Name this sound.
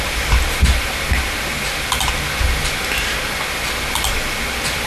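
computer mouse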